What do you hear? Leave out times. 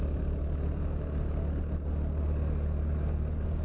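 Motorcycle engine running at a steady cruise while riding, a low even drone with road and wind noise over it.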